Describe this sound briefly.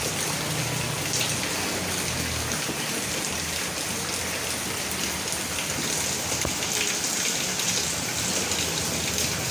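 Steady rain falling on the ground and foliage, an even hiss with occasional sharper drop taps.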